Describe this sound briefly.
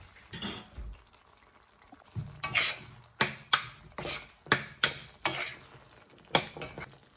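Metal spoon stirring a liquid curry sauce in a stainless steel frying pan.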